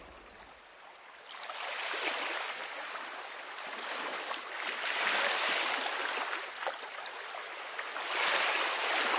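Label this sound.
lake waves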